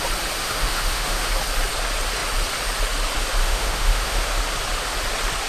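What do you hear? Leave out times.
Steady rush of a mountain stream, with a thin, steady, high insect whine above it.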